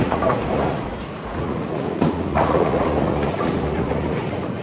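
Bowling ball rolling down the lane with a steady rumble, then crashing into the pins with a clatter about two seconds in, knocking them down for a spare.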